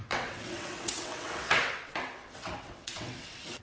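A plastic ruler being swept over adhesive laminate film on sticker paper, making about four separate scraping strokes as the film is pressed flat and air bubbles are worked out.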